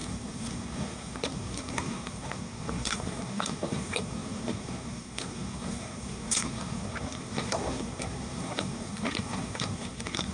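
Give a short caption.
Close-miked eating of a hot dog, a sausage in a soft bread roll: bites and chewing with many small wet, crackly clicks scattered throughout, a few of them sharper and louder. A steady low hum lies under it.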